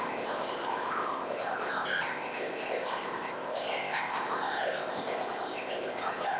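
Crowd chatter: many adults and children talking at once in a large gymnasium, a steady hubbub of overlapping voices with no single speaker standing out.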